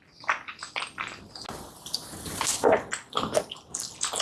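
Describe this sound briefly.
Close-miked wet chewing of a prawn dumpling in chilli oil with the lips closed: a dense, irregular run of squelches, smacks and clicks from the mouth.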